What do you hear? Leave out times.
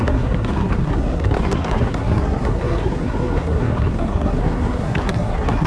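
Wind buffeting the microphone of a phone held out from a moving vehicle: a loud, steady rumble.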